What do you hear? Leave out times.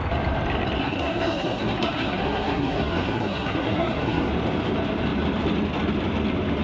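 Blackpool heritage trams running along the promenade street track: a steady rumble of steel wheels on rail, with faint high tones that come and go.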